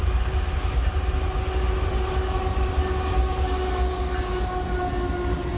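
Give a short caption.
BNSF grain train approaching and passing behind a diesel locomotive.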